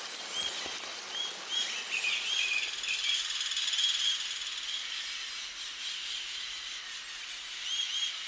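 Wild forest birds calling: short, arched chirps repeating every second or so, with a denser trilling chatter from about one and a half to four and a half seconds in, over a steady background hiss of natural ambience.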